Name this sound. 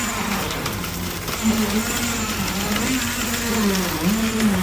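motor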